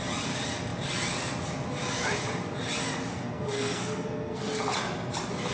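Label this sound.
robot motor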